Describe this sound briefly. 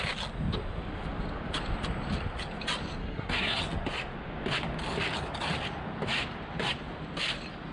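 Steel trowel scraping and knocking on mortar and stone blocks while a stone parapet wall is laid: a run of short, irregular scrapes and taps, with wind rumbling on the microphone.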